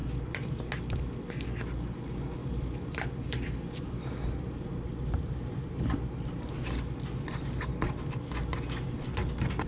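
Metal fork scraping and clicking against the inside of a tin can while flaking canned tuna out, with soft wet squishes as the tuna drops onto and is pushed around soft macaroni and cheese in a foam tray. Scattered irregular clicks over a steady low hum.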